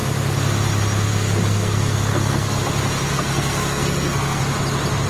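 A boat's engine running with a steady low drone under the rush and splash of choppy waves breaking along the hull.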